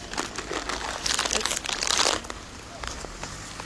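Crinkling, rustling noise for about two seconds that stops abruptly, over a steady low rumble.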